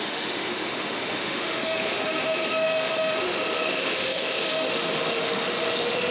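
ICE T (DB Class 411) electric multiple unit rolling slowly along the platform. Its traction equipment gives a steady whine over the rumble of wheels on rail, growing a little louder.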